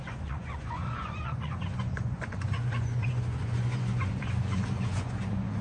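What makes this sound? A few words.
chicken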